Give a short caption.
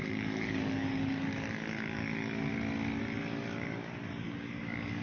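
Motorboat engine droning steadily.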